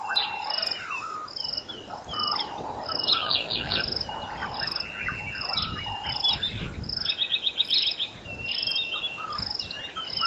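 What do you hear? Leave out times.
A busy chorus of wild birds.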